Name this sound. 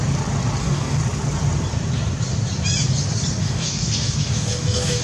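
monkey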